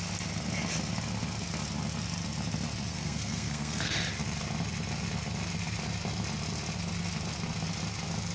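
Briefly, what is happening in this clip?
Conair handheld vibrating massager running on a wooden floor, its motor giving a steady low buzz.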